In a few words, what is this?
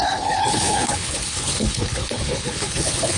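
chicken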